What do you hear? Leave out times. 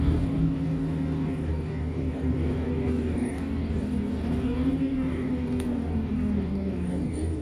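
Alexander Dennis Enviro 200 MMC single-deck bus heard from inside the saloon while under way: a steady low engine and drivetrain drone whose pitch slowly rises and falls as the bus speeds up and slows.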